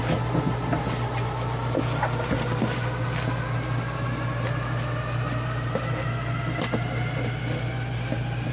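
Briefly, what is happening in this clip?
Scissors cutting the packing tape on a small cardboard box and the box being opened, heard as scattered clicks, snips, taps and cardboard rustles.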